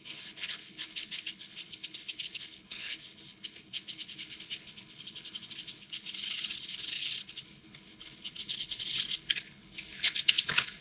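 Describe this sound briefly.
Marker pen nib scratching across paper in many short, faint strokes.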